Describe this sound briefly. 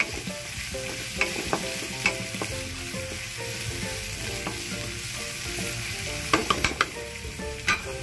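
Food sizzling in hot oil in a pan while it is stirred, the utensil knocking against the pan several times.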